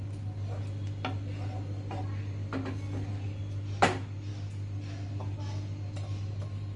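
Wooden spatula stirring thick kidney-bean curry in a kadai, with soft scrapes and light knocks against the pan and one sharper knock about four seconds in. A steady low hum runs underneath.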